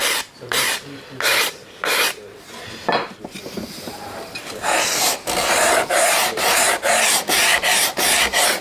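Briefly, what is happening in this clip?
A wooden guitar backplate being hand-sanded in back-and-forth strokes on a sandpaper-covered sanding stick.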